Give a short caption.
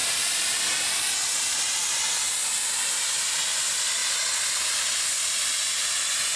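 Shay No. 5, a three-cylinder geared steam locomotive, moving slowly with a loud, steady hiss of steam.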